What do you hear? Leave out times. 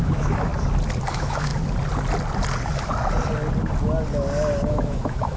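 Wind rumbling on the microphone over shallow sea water, with scattered small splashes and water lapping.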